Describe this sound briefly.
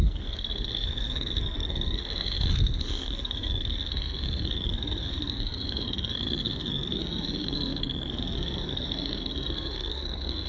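Chorus of many frogs calling from a marshy pool: short, pulsed, rising trills overlapping and repeating without a break.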